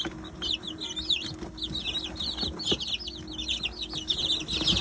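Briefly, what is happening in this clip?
A brood of 19-day-old chicks peeping without a break, many short high cheeps overlapping. A faint steady hum lies underneath.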